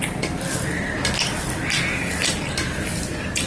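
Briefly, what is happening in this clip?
Fingers mixing rice with fried snake gourd on a stainless steel plate: soft squishing, with a dozen or so sharp clicks where fingers touch the steel.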